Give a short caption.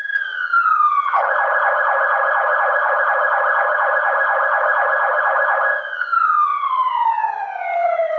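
Emergency-vehicle siren switching between tones.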